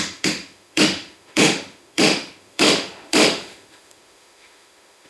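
Hammer blows on a steel bearing driver, seven sharp strikes each with a short metallic ring, driving a roller bearing into the valve (input shaft) housing of a Ford power steering box. The blows stop about four seconds in.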